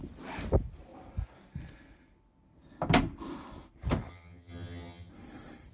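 Rustling handling noise with several knocks, the sharpest about three seconds in and another a second later.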